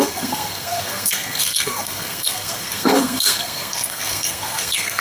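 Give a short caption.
Close-miked chewing of a mouthful of food, with wet mouth smacks.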